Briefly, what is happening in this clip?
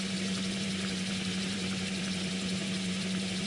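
AutoGyro MTO Sport gyroplane in cruising flight, heard from its open cockpit: the engine and pusher propeller drone steadily at one unchanging pitch under a constant rush of wind noise.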